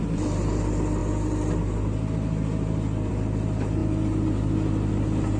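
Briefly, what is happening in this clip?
JCB 3DX backhoe loader's diesel engine running steadily under load while the backhoe digs and swings, its note shifting a few times as the hydraulics work.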